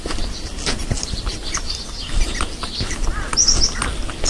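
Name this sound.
songbird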